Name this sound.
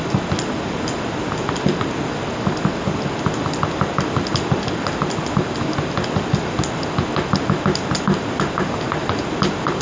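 paint brush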